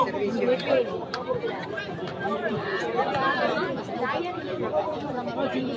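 Large crowd of spectators chattering, many voices overlapping at a steady level.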